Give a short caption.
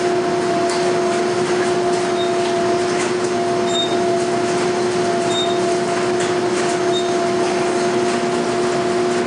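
Speed Queen 125 lb commercial washer-extractor tumbling a load of wet entry mats in its wash cycle: a steady mechanical hum with held tones, mixed with laundry dryers running.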